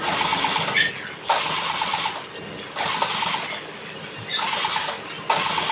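Bath brush scrubbing a soapy, wet dog's coat in repeated strokes of a second or so, each a rasping hiss with short pauses between.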